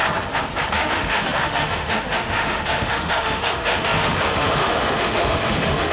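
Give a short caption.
Narrow-gauge forest railway train in motion.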